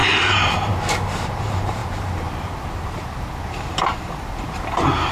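A cloth rag rustling as it wipes, then a sharp knock and several clicks of the plastic fuel pump module being handled against the fuel tank's access opening.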